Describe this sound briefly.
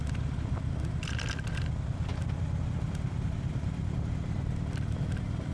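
2014 Harley-Davidson Ultra Classic Limited's V-twin engine running steadily at cruising speed, a low constant drone with wind and road noise, heard from a helmet-mounted microphone.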